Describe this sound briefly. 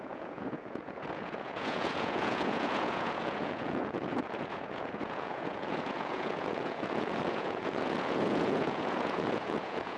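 Wind buffeting the microphone of a motorcycle at road speed, mixed with the bike's running and road noise.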